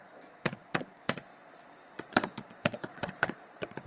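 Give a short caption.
Keystrokes on a computer keyboard.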